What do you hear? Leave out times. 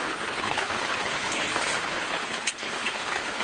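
Steady rain falling.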